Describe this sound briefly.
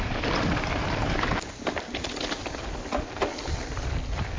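Mountain bike ride noise from a bike-mounted camera: steady wind buffeting on the microphone and tyres running over dirt and gravel, with sharp clicks and rattles from the bike.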